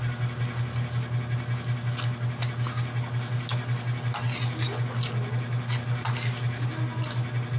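Metal cutlery clinking and scraping against a ceramic bowl about ten times while noodles are eaten. Underneath is a steady low hum that pulses about five times a second.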